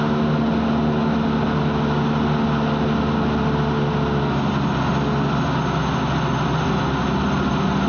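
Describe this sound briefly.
Unlimited hydroplane's Lycoming T55 gas turbine engine heard onboard, running steadily under a constant rush of noise.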